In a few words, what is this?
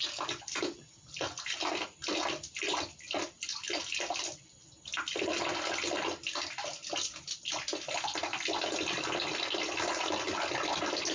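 running water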